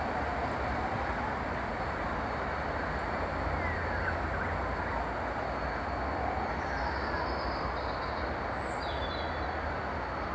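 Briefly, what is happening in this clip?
Steady distant background rumble of town noise.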